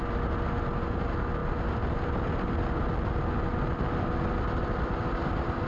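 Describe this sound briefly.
Yamaha FZ6's inline-four engine running steadily at highway speed, around 150–165 km/h, with its pitch holding nearly level, under continuous wind and road rush on the microphone.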